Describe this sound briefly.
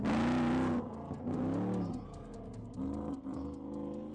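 Bowler Nemesis rally car engine revving hard, its pitch rising and falling as it is driven.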